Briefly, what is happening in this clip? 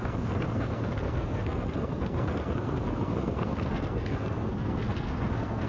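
A race car's engine running hard at racing speed, heard from a camera mounted on the car, with loud wind buffeting the microphone over a steady low engine hum.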